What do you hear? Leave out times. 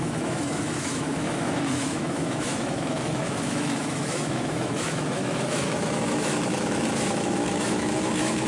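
Tuned small-capacity drag-race motorcycle engines revving hard, their pitch rising and falling over and over, more than one bike running at once.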